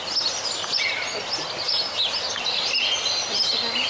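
Small birds chirping and twittering in a dense, continuous chatter of short high calls and whistles.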